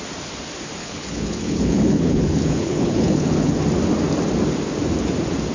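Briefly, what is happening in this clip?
Steady rain from a sudden thunderstorm downpour with rolling thunder.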